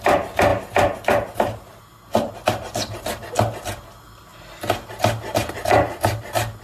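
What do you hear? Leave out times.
Chef's knife dicing a red bell pepper on a wooden cutting board.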